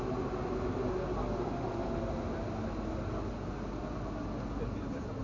Soundscapes > Urban
AMBIENTE METRO / SUBWAY AMBIENCE
A souldfield recording of a short ride in Chilean subway.
SUBWAY, CHILE, SOUNDFIELD, AMBIENCE, METRO